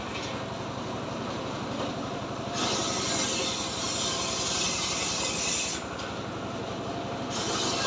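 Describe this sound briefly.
Homemade engine-driven saw bench cutting a teak log: the engine runs steadily throughout, and the blade bites into the wood in several long, loud cuts.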